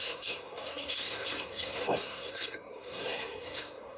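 Eating sounds close to the microphone: a scatter of faint mouth smacks and clicks while chewing.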